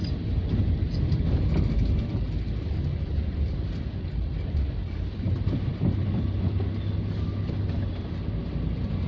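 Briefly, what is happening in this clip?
Car engine and tyre noise heard from inside the cabin while driving slowly on a wet, partly flooded street. It is a steady low rumble that swells a couple of times.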